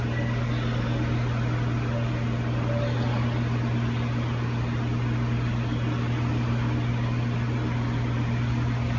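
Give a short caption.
Steady low electrical hum of running machinery.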